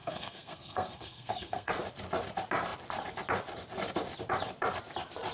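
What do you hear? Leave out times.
Stone pestle grinding garlic, coriander and salt into a paste in a stone mortar: a quick, irregular run of rough scraping and grating strokes.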